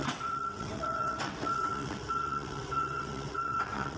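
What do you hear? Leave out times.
Volvo EW145B wheeled excavator's diesel engine running while digging, with its warning alarm giving evenly spaced beeps throughout. Scattered clunks of the bucket working soil and stones.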